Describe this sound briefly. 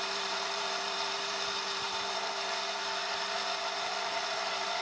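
CNC wood lathe turning a wooden spindle: a steady machine whine with the hiss of the cutter shaving the spinning wood.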